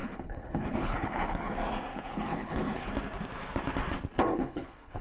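Cutter knife slicing through a Styrodur extruded-polystyrene foam board, a continuous scratchy crackling with sharp cracks. The loudest cracks come a little after four seconds in, as the cut piece is bent away.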